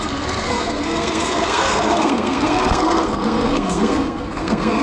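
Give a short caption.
Electric motor and geared drivetrain of an Axial SCX10 III 1:10 scale RC rock crawler whining, the pitch rising and falling with the throttle as it crawls up a rocky slope.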